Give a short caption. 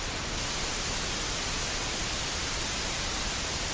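Steady white noise: an even hiss that does not change.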